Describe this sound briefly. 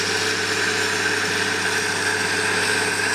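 Vermeer grinder's diesel engine running steadily at constant speed while grinding corn cobs: a loud, unchanging drone.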